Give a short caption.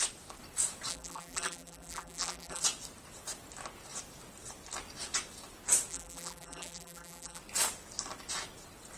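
Close-miked eating: biting kernels off a cob of boiled corn and chewing them, heard as irregular short crunching clicks.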